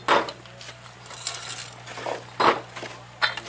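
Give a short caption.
Scattered light knocks and clinks of hard objects over a steady low hum.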